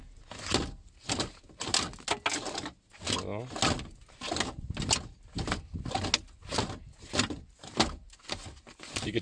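Manual gear lever being worked back and forth by hand, with a steady run of short clunks and rattles from the lever and its shift linkage, two or three a second.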